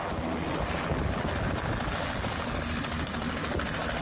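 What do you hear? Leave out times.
Battery-electric modified Robinson R44 helicopter with its rotors beating loudly as it powers up and lifts off into a low hover.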